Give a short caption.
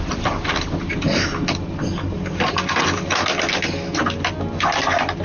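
Cardboard product box being opened by hand: irregular clicks, taps and scuffs as the packaging is pulled apart and its inner tray slid out.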